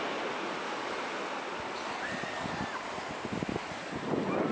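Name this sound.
surf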